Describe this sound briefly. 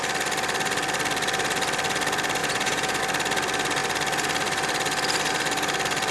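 A steady mechanical whirring hum with a constant high tone over hiss, unchanging throughout.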